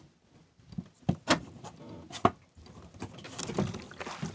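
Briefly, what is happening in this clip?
Irregular knocks, bumps and rustling as a fisherman moves about a small boat, hauling and working tangled nylon fishing lines.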